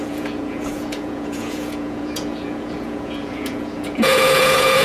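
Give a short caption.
Spatula scraping faintly against the mixer's stainless steel bowl.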